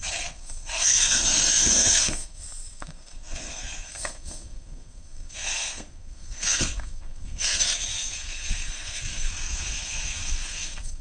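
Brushless outrunner motor of a 1/24-scale micro RC rock crawler whining in stop-start bursts as it is throttled over rocks, with light knocks from the truck on the course.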